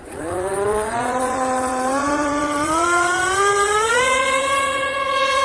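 Electric motor of a foam RC model Su-27 spooling up for takeoff. Its whine climbs in pitch in several steps as the throttle is pushed up, starting about half a second in, then holds a steady high pitch once the plane is airborne.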